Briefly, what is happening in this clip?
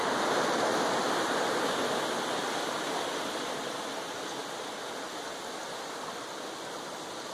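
Pacific Ocean surf breaking and washing up the beach.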